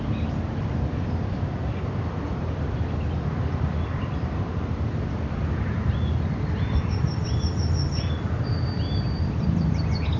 Münsing, Deutschland - Near Münsing - birds in a grove, distant traffic
Near Münsing - birds in a grove, distant traffic. [I used the Hi-MD recorder Sony MZ-NH900 with external microphone Beyerdynamic MCE 82]
Germany, 9 May 2011, 19:25